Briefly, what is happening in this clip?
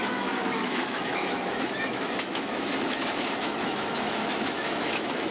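Diesel switching locomotives, an EMD GP9 among them, rolling slowly past with their engines running and wheels clicking on the rails.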